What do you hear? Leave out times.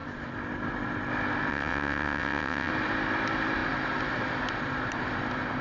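Quad bike (ATV) engine running under way on a ride.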